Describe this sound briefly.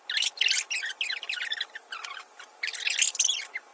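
Sped-up room audio.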